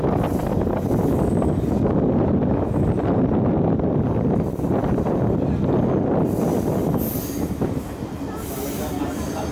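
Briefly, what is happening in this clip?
A Sri Lankan Railways Class S8 diesel multiple unit under way, heard from inside a carriage: a dense, steady running rumble of wheels on track and engine.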